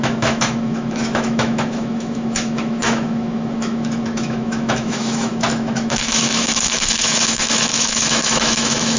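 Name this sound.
welding arc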